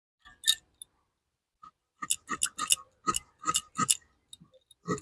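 Ginger being sliced against a boti, the upright curved blade of a Bengali kitchen: a quick run of about ten crisp snicks, starting about two seconds in.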